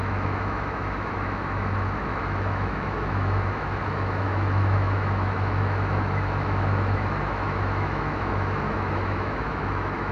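Passenger ferry's engine running steadily under way: a low, even hum with a steady rush of wind and water over it.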